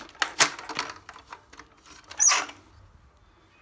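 Plastic clicks and knocks as a toy Dyson DC14 upright vacuum is handled. Several sharp clicks come in the first second and a half, a short rustling hiss follows about two and a half seconds in, then it goes quiet. The toy's motor is not running.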